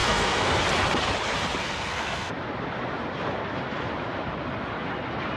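Steady rushing, rumbling noise of a landslide and its dust cloud on an amateur recording, with no distinct impacts. It turns duller about two seconds in.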